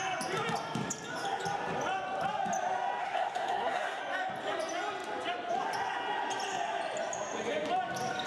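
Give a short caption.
Indoor futsal match: shouting voices echo through the hall, with the thuds of the ball being kicked and bouncing on the wooden court.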